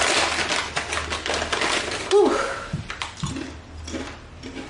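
Plastic snack bag of edamame snacks crinkling and rustling as it is pulled open, the crackling dense at first and thinning out after about three seconds. A brief vocal sound comes about two seconds in.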